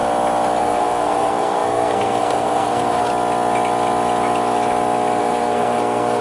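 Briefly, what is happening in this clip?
Saeco Talea super-automatic espresso machine brewing an espresso.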